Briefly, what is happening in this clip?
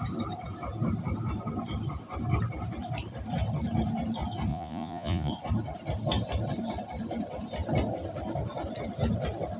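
Steady high-pitched insect chorus, with an uneven low rumble underneath.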